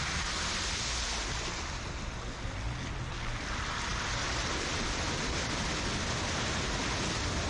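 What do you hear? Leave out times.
Water spraying and rushing off the wheels of a car driving through a flooded causeway: a loud, steady hiss over a low rumble of engine and wind.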